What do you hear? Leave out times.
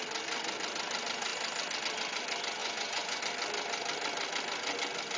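Toyota 9060 electric sewing machine running steadily, stitching through thick layers of denim jeans.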